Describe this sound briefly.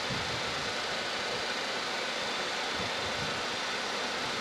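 Steady rushing noise inside an airliner's cockpit in flight on the approach, the hiss of airflow and engines.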